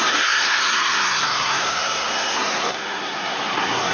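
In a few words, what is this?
car engine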